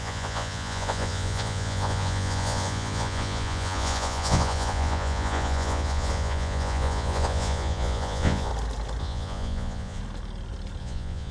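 A car engine running steadily at low revs; its pitch drops about three and a half seconds in. Two short knocks stand out, one near the middle and one later on.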